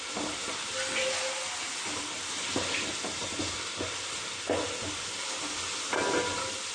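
Chopped onions and curry leaves sizzling in hot oil in a nonstick pan, being sautéed until they soften. A wooden spatula stirs them, scraping and knocking against the pan a few times.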